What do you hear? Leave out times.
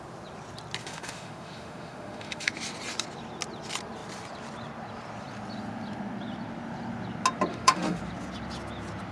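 Screwdriver work on the sheet-metal mounting of a furnace inducer draft motor: scattered sharp metallic clicks, taps and knocks as screws are driven and the motor is handled.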